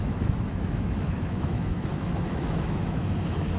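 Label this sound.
freight train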